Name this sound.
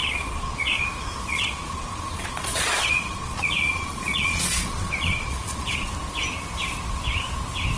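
cicadas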